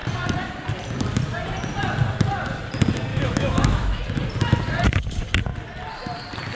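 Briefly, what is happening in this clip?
Indoor soccer play on artificial turf: a ball being kicked and bouncing, with sharp knocks off the boards, and players' shouts and calls.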